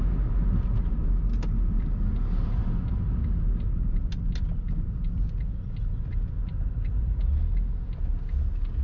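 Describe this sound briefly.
Car driving slowly along a street, with the steady low rumble of engine and road noise. A few brief clicks or knocks are heard now and then.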